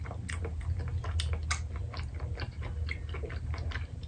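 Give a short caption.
A person chewing a bite of bread with the mouth close to the microphone: many small, soft wet clicks and crunches at an uneven pace, over a faint steady low hum.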